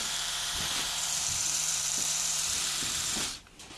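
Oral-B Pro 600 CrossAction electric toothbrush's oscillating-rotating motor running steadily in the air, with a steady buzzing hum; it cuts off about three and a half seconds in as it is switched off.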